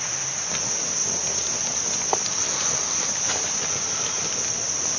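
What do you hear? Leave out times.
Steady high-pitched chorus of insects.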